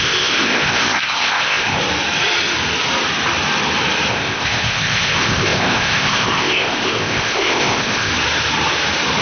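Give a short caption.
Steady hissing noise over a low, even machine hum.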